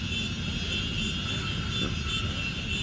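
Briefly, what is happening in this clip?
A dense crowd of motorcycle engines rumbling at low speed, with riders revving their engines in rising and falling sweeps.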